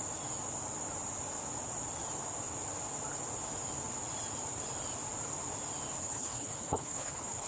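Steady, unbroken high-pitched chorus of crickets trilling.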